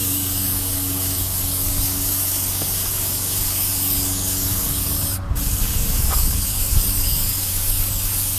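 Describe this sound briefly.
Aerosol spray paint can spraying a steady hiss.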